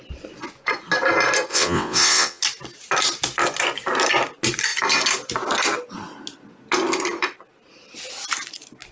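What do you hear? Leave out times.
Plastic crinkling and rustling as trading cards in plastic holders and sleeves are handled and packed.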